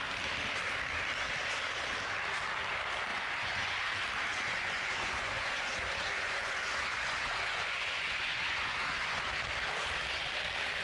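Steady running noise of an HO-scale model train rolling along its track, heard from a camera riding aboard: an even, unbroken rushing sound.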